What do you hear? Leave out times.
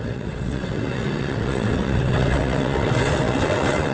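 Pittsburgh streetcar rolling on the rails and passing close by, growing steadily louder.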